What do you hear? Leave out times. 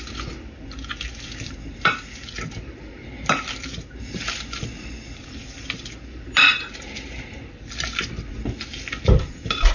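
Metal potato masher working boiled potatoes in a glass bowl: soft mashing broken by a few sharp clinks of the masher striking the glass.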